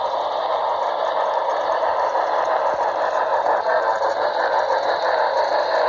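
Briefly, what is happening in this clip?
HO scale model train rolling along the track.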